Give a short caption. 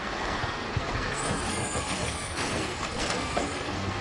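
Automated side-loader garbage truck running at the curb while its hydraulic arm lifts and dumps a trash cart: a wavering hydraulic whine that shifts in pitch as the arm moves, over the engine, with a series of sharp clanks from the cart and arm hitting the hopper.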